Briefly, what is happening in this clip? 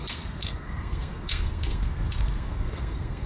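Tent poles being broken down into their sections and put on a pile.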